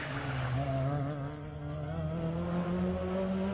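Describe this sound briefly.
Cars drifting: engines held at high revs.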